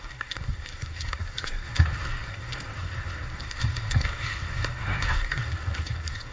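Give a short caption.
Giant Faith 2 downhill mountain bike riding down a rough dirt forest trail: tyres rolling over dirt and roots, with frequent sharp knocks and rattles as the bike hits bumps, over a constant low rumble.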